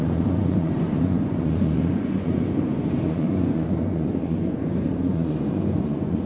Soundscapes > Other
pneumatic boat going away
pneumatic boat with 600cc engine is going away. Then we discover the lapping on the concrete pier.